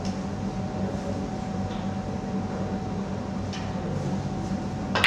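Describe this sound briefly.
Snooker balls clacking.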